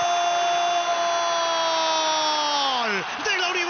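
A sports commentator's drawn-out goal call: one long shout of "gol" held on a steady pitch, which slides down and breaks off about three seconds in. Stadium crowd noise runs beneath it.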